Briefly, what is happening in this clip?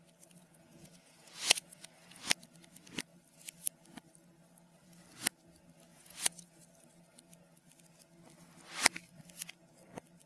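Wood fire crackling, played backwards.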